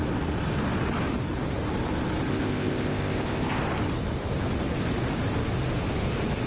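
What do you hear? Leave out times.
Yamaha Exciter 150's single-cylinder engine accelerating hard from a rolling start, geared short with a 15-tooth front sprocket and 47-tooth rear.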